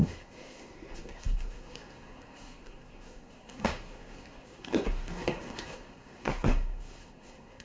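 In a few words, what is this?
card packaging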